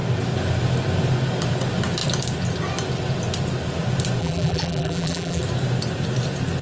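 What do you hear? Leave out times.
A metal spoon stirs and clicks against an aluminium pan of heating oil as a spoonful of ghee melts in, with light sizzling.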